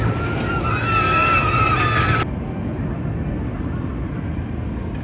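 Bolliger & Mabillard mega coaster train rumbling along its steel track, with high wavering tones over the rumble. The sound cuts off suddenly under two and a half seconds in, leaving a quieter distant rumble and a few faint chirps near the end.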